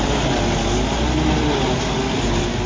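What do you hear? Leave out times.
A vehicle engine running, its pitch rising and falling over and over as it is revved.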